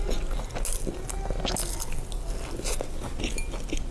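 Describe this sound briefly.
Crunchy bites and chewing of a crusty bean-topped toast.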